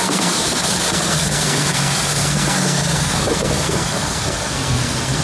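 Two jet skis running at speed past the listener: a steady low engine drone under the rush of water spray, with wind on the microphone.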